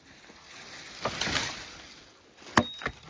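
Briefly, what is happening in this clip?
Axe chopping branches of a felled tree.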